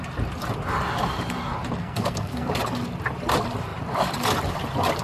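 Wind and water noise on a small outrigger boat, with scattered small drips, splashes and knocks as a wet spearfishing line is hauled in hand over hand.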